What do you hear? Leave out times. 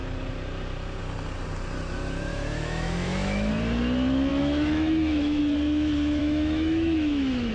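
Kawasaki Ninja 300's parallel-twin engine running under way.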